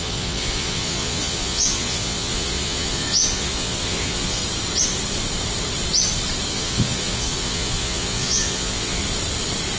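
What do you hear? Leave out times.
Steady high insect drone.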